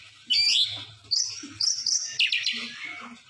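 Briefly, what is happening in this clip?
Oriental magpie-robin (kacer) singing loudly and insistently.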